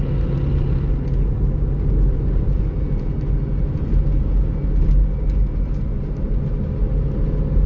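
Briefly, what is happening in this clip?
Scania K360IB coach's DC13 straight-six diesel engine running steadily, its low drone rising and falling in pitch a few times.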